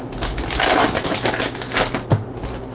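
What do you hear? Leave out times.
Foil trading-card pack wrappers crinkling and being torn open by hand.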